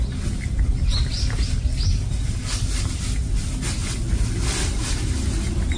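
Street cat eating wet food from a bowl: soft clicks of chewing, over a low outdoor rumble with a few faint bird chirps about a second and one and a half seconds in.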